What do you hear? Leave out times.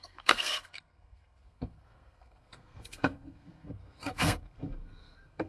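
Irregular knocks, taps and scrapes of hands working at the panels of a camper van's cupboard, with rustling handling noise.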